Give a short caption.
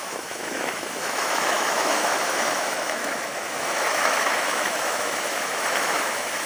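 Skis sliding and scraping over snow, with wind rushing over the microphone.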